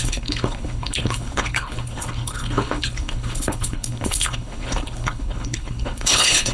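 Close-miked chewing of mouthfuls of Skittles candy, small irregular clicks and smacks, over a low steady hum. A brief louder noise about six seconds in.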